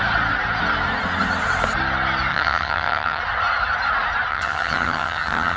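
A large flock of wild geese calling together in a field: a dense, steady din of many overlapping honks.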